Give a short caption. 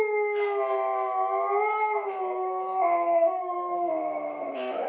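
A husky howling: one long howl falling slowly in pitch.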